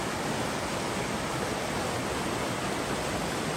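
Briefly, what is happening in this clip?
Shallow rocky creek rushing and splashing over stones in white-water riffles: a steady, unbroken rush of water.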